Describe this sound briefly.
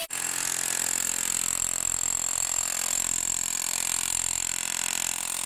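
A cut-off saw running at high revs as it cuts into a concrete footing.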